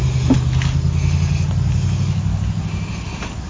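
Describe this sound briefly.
A low steady mechanical hum.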